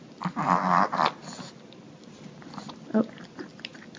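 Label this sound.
dog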